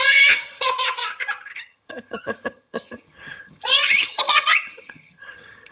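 Baby girl laughing in high, gleeful peals: one run of laughter right at the start and another about four seconds in, with short breathy gasps in between.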